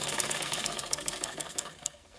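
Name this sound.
small machine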